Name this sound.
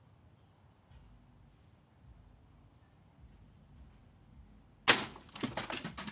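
airgun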